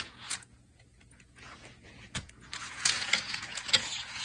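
Rune stones being handled: faint rustling and a few small clicks. These start after about a second and a half of near silence, with one sharper click a little past two seconds.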